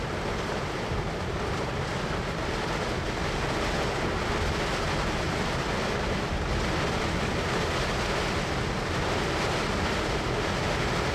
workum, het zool: marina, berth h - the city, the country & me: marina, aboard a sailing yacht
rain hits the tarp, radio traffic on channel 73
the city, the country & me: july 18, 2009